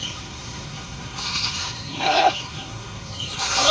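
Goat bleating: three calls, the second and third wavering in pitch and the loudest, the last just before the end. Small birds chirp faintly throughout.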